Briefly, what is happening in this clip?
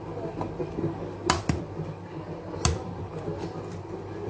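An egg being cracked on a plastic mixing bowl: a few sharp taps and shell cracks spread out.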